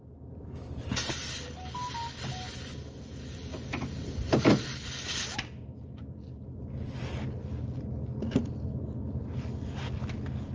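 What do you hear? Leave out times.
Steel hand tools and suspension parts on a Club Car golf cart's front spindle clinking, scraping and knocking as parts are worked loose and refitted, with scattered sharp knocks over a steady low background hum.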